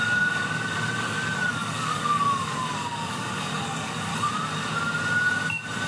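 Police car siren on wail: the tone holds high, slides slowly down, then sweeps quickly back up and holds again. Steady road and engine rumble from the moving patrol car lies underneath.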